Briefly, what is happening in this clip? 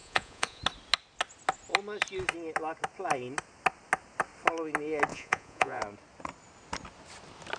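Small carving hatchet chopping a wooden spoon blank against a log chopping block.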